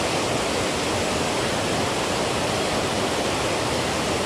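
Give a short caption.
Water pouring over a dam spillway: a steady, even rush of falling water.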